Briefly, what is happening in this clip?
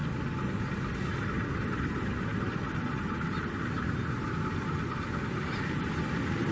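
Diesel locomotive approaching slowly.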